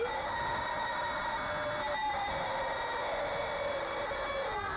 Sound effects > Other
Distorted Scream
Horror, Scream